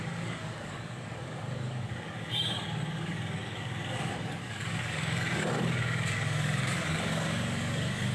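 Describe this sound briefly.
A steady low engine rumble, like a motor vehicle idling.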